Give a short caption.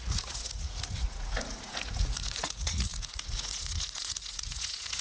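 Wood fire crackling with scattered sharp pops, and food sizzling in a cast-iron skillet set on the grate over it. Irregular low thumps sit underneath.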